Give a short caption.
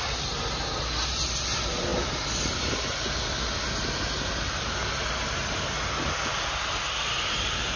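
Vehicle engines running steadily: a low rumble under an even hiss, with no distinct revs or events.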